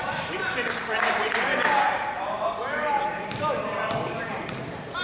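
A basketball bouncing on a hardwood gym floor as a player dribbles it, amid the voices of spectators and players.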